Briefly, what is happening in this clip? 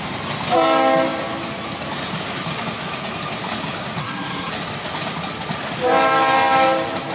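Norfolk Southern freight train rolling past with a steady rumble from the cars on the rails.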